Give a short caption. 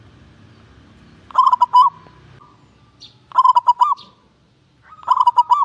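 Zebra dove (perkutut) singing its cooing call, the call of a competition-class bird.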